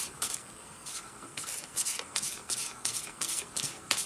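A tarot deck being shuffled by hand: cards slide against each other in a run of quick swishes, about two or three a second, with a short lull about a second in.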